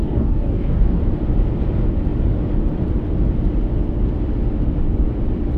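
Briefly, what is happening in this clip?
Steady road noise inside a car driving at highway speed: tyre roar on the asphalt and a low engine hum.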